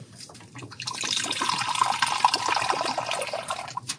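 Liquid poured from an insulated bottle into a small cup: a steady pour that starts about a second in and stops shortly before the end, followed by a short click.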